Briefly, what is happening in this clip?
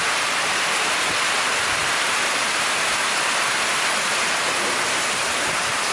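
Heavy rain pouring steadily onto waterlogged ground and puddles: a dense, even hiss that holds level throughout.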